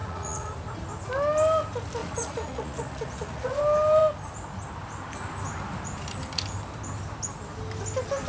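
A person's chicken-calling noise: two rising calls about two seconds apart, the first followed by a quick run of short clucks. Backyard hens cluck along.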